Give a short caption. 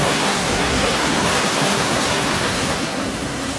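Ocean surf breaking and washing up a sandy beach.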